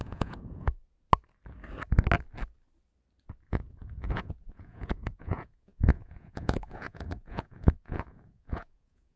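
Plastic syringes with needles handled right at the microphones: a run of crisp clicks, crackles and scratches in quick, irregular bursts, with a short pause about two and a half seconds in.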